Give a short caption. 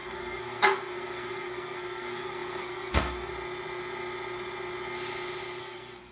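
KitchenAid Classic stand mixer motor running steadily with a whine as its beater mixes cookie batter.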